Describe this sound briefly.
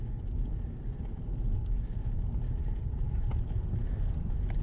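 Steady wind and road noise on the microphone of a GoPro mounted on a moving bicycle, with scattered light clicks and rattles.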